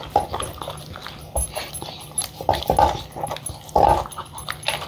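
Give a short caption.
Beagle licking and nosing a stainless steel food bowl seated in a wooden stand.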